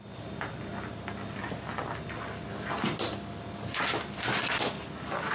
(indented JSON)
{
  "title": "Fričova 6 - Flat sounds with a cat",
  "date": "2020-04-14 14:30:00",
  "description": "the sounds of my flat",
  "latitude": "49.22",
  "longitude": "16.58",
  "altitude": "251",
  "timezone": "Europe/Prague"
}